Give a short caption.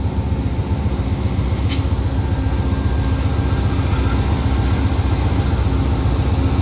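Amtrak GE Genesis diesel-electric locomotives idling with the train standing at the platform.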